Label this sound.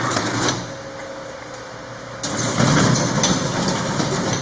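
booklet maker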